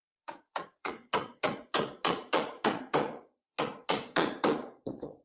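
Hammer tapping a small pry bar to drive it under a carved wooden ornament glued to a window cornice, working it loose. About fifteen quick, sharp strikes, roughly three a second, with a brief break about halfway, tailing off into a few lighter taps near the end.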